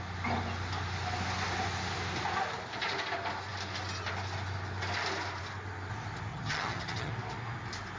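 Bulldozer's diesel engine running steadily under load, with irregular sharp cracks and clanks over it. The sharpest crack comes about three-quarters of the way through.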